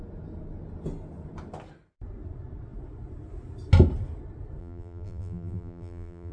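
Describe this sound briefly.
Light clicks and taps of a black metal towel bar being handled against a tiled wall.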